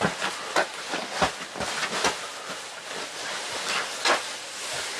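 Handling noise close to the microphone of a hidden camera: scattered light knocks and rustles at irregular intervals, with a sharper knock about four seconds in.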